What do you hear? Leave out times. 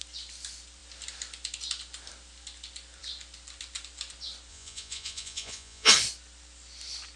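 Typing on a computer keyboard and mouse clicks, scattered and uneven.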